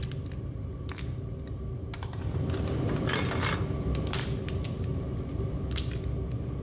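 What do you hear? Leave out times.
Propane burner of a backyard metal-melting furnace running with a steady low rush, while empty aluminum soda cans are handled and dropped into the hot crucible to melt, giving scattered sharp metallic clinks and crinkles.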